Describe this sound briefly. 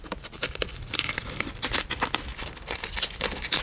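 Shrink-wrapped paperback books being handled: the plastic wrap crinkles and rustles, with light taps and clicks.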